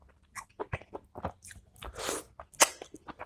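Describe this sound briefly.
Close-miked eating sounds of a meal of chicken roast, mutton curry and rice eaten by hand.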